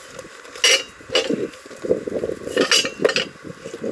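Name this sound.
metal clink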